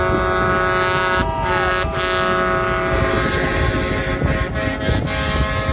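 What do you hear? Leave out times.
Several boat horns blowing long, steady blasts together at different pitches, with wind on the microphone.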